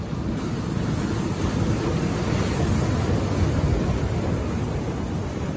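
Ocean surf crashing and washing through shoreline rocks: a steady rush of breaking water that swells to a peak mid-way and then eases back.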